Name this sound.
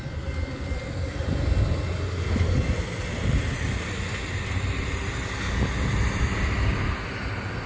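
road traffic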